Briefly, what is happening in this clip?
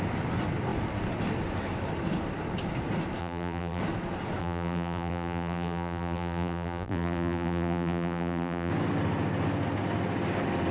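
Cabin sound of a KiHa 75 diesel railcar: engine drone and rail noise while running.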